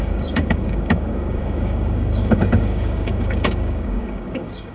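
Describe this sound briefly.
Car engine and road noise as the car drives up and slows to a stop, the low rumble easing off, with a few sharp clicks.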